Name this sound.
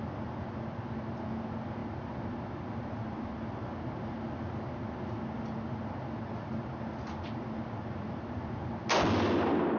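rifle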